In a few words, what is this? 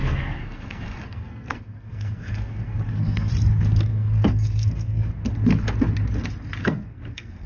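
keys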